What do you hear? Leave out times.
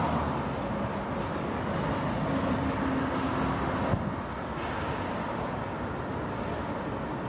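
Steady road and tyre noise with engine hum, heard from inside a car's cabin while driving on an expressway.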